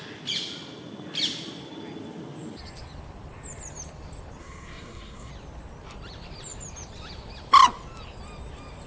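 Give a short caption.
Birds calling.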